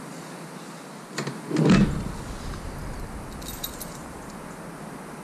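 Caravan door shut with one loud thump about one and a half seconds in, then keys jangling and a few light clicks as a key goes into the door lock to lock it.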